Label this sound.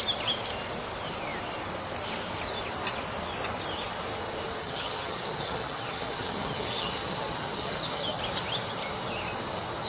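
bees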